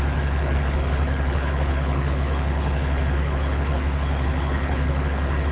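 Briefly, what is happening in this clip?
Scania N94UD Omnidekka double-decker bus's turbocharged diesel engine running steadily under way, heard from inside the passenger saloon.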